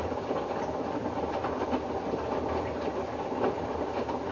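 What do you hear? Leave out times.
LG front-loading washing machine drum turning and tumbling a load of wet laundry, a steady churning with a low motor hum during the 60°C Staincare wash.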